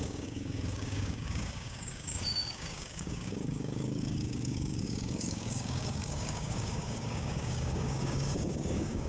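Street traffic heard from a bicycle: the engines of trucks, tricycles and motorcycles running close by, with one engine getting louder about three seconds in as the bike passes right beside a tricycle.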